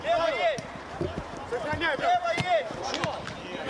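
Men shouting on a football pitch, with a few sharp thuds of the ball being kicked.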